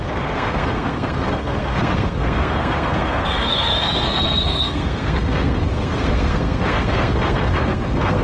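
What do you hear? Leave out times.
Wind rushing over a GoPro Hero 7's microphone on a moving motorcycle, mixed with the bike's running and road noise.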